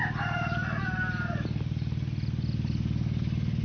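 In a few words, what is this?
rooster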